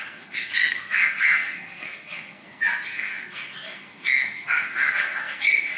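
Black-and-tan Pomeranian barking in a string of short, high-pitched yaps with brief, uneven gaps, tailing off near the end.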